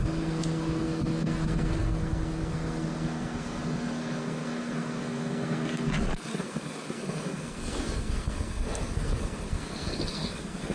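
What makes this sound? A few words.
wind noise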